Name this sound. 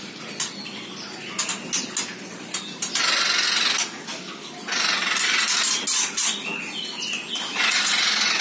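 laughingthrush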